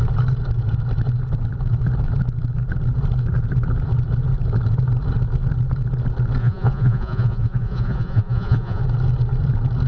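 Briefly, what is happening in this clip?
Steady rumble of a cyclocross bike racing over the course, with occasional short clicks and rattles.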